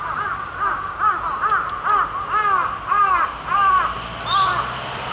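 A bird calling: a series of about a dozen short, arched call notes, roughly two a second, loudest in the middle and spacing out toward the end.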